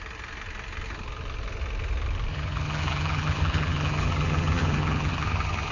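A Land Rover's engine running as it drives past, the rumble swelling louder over the first couple of seconds and easing off near the end.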